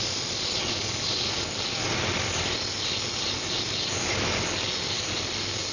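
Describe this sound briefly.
Last-making belt sander running, its coarse 24-grit belt over a 4-inch wheel sanding a wooden shoe last.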